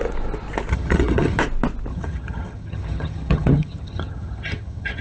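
Lid being closed on a tub of Vallejo texture paste and the tub set down on a wooden desk: a run of sharp clicks and light knocks, with one heavier knock about three and a half seconds in, then brief scraping near the end.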